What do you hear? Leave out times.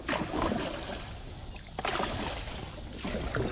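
Kayak paddling.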